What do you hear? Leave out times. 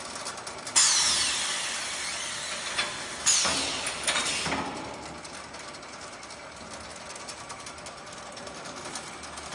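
Automatic glass film-bagging line running, with the steady hum of the conveyor and wrapping machine.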